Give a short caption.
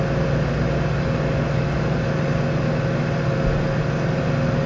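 Steady low hum of laboratory machinery, with a thin steady tone above it.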